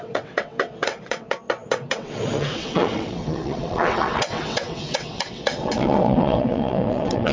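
Hammer beating the edge of a galvanized sheet-steel bucket in quick, even blows, about five a second, stopping about two seconds in. A steadier rough scraping of metal follows.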